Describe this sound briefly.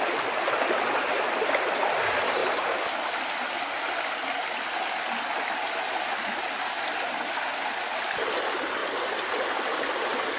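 Shallow stream running over rocks: a steady rush of water noise, its tone and level shifting abruptly a few times.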